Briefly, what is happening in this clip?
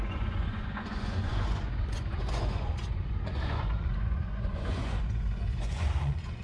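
Bricklaying: a steel trowel scraping and tapping on mortar and clay bricks as they are laid, with sharp clicks.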